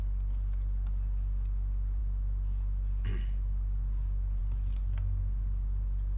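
Pen scratching on paper in a few short strokes, drawing straight lines along a ruler, over a steady low hum.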